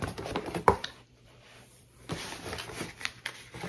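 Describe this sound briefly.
Irregular taps, knocks and rustles of a sneaker box and its contents being handled.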